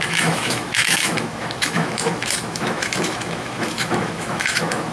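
Clockwork winder of a plush wind-up toy mouse being turned by hand: quiet, irregular mechanical clicks and short rattles, the largest burst about a second in.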